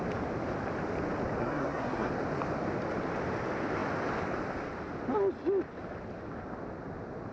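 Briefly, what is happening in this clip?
Shallow surf washing in over sand, with wind buffeting the microphone.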